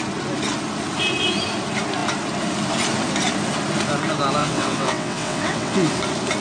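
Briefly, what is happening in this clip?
Metal spatula scraping and clacking against a large flat iron griddle as a heap of food is stirred and turned, with many sharp clicks over a steady frying sizzle.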